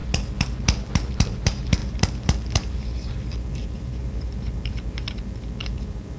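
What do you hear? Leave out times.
A nail polish bottle being shaken.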